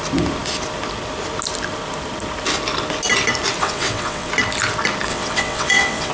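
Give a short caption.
Eating at close range: a fork clicking and scraping in a bowl of cucumber and tomato salad, with chewing between the clicks. A faint steady hum sits underneath.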